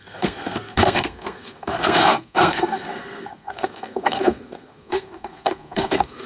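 Clear plastic packaging crackling and clicking in the hand as a knife cuts through the tape sealing it, in irregular sharp clicks with a quieter stretch near the middle.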